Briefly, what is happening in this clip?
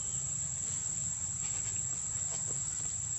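Insects droning in one steady high-pitched tone over a steady low rumble, with a few faint short chirps here and there.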